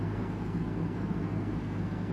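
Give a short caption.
JCB backhoe loader's diesel engine running steadily under load while the machine works to push over a tree, with a few short sharp knocks.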